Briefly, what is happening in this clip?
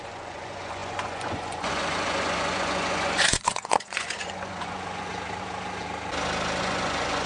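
A car tyre rolling over plastic toys and crushing them, with sharp cracks and crunching of breaking plastic in about six separate bursts. Between the bursts a car engine idles steadily.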